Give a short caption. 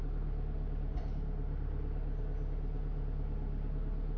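Kubota tractor's diesel engine running steadily, heard from inside the cab, with a few sharp clicks and knocks from the controls.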